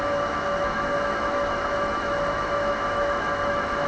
one of two tubes of unclear purpose, kalmistupark, tallinn